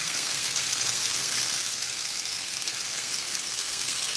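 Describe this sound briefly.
A whole tandoori-marinated chicken sizzling steadily in a hot pan, frying in its marinade's own oil with no oil added.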